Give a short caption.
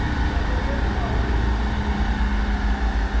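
Car engine idling steadily on a chassis dynamometer between runs, with no revving, under the steady rush of the dyno's large cooling fan.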